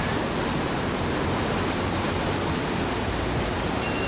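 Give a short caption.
A loud, steady roar of breaking sea surf and wind, unchanging throughout.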